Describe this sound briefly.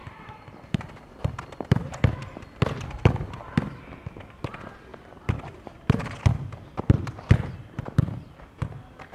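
A football being kicked back and forth in quick passes on a hard court.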